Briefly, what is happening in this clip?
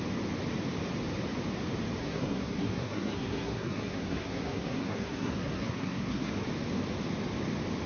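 A river in monsoon flood, muddy and swollen, rushing and cascading down a stone-walled channel: a loud, steady roar of water.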